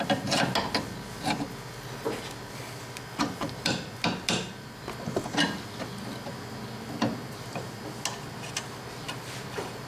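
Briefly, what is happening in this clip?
Irregular metal clicks and knocks as a new sway bar link is fitted by hand into the front suspension of a Chrysler Intrepid, with a steady low hum underneath.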